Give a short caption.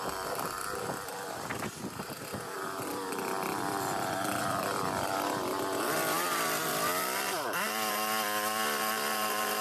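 Chainsaw running and cutting into a wooden rail.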